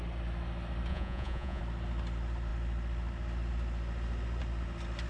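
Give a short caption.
A sailboat's engine running steadily under power, a low drone that holds one even pitch.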